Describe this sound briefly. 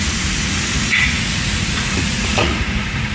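Pneumatic vacuum suction on a vial filling and crimping machine's inner-stopper station: a steady hiss of air over a low machine hum, with a few sharp valve clicks.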